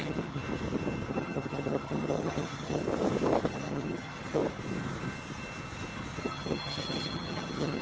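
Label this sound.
freight train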